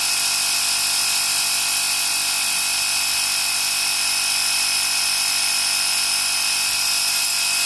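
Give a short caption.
Workzone Titanium 20 V cordless air compressor switching on abruptly and running steadily with a high whine as it pumps air into a flat car tyre.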